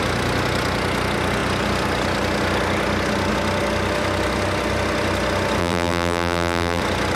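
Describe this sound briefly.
Tractor-driven Jai Gurudev paddy thresher running as bundles of wet paddy are fed into it: a loud, steady mechanical din over the tractor's diesel engine chugging evenly underneath.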